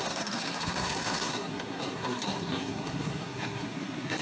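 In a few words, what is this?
hydraulic breaker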